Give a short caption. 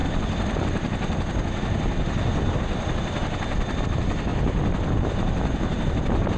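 Boeing CH-47 Chinook tandem-rotor helicopter running on the ground during warm-up: the steady noise of its rotors and twin turboshaft engines, with a thin steady high whine over it.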